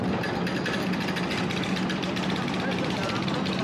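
An engine running steadily, with a constant low hum and a fast, even chatter, and faint voices behind it.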